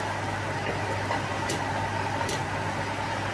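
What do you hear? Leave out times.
Wooden spoon stirring spinach through a thick cream sauce in a stainless steel pan, knocking against the pan in a dozen or so irregular light taps, over a steady low hum.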